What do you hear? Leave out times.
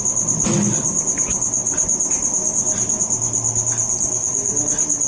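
Crickets chirping: a continuous high-pitched trill in rapid, even pulses, with a few faint clicks.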